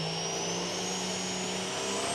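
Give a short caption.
Diesel pickup truck pulling a sled under full throttle, its engine running hard at high revs with a high turbo whistle that climbs steadily in pitch.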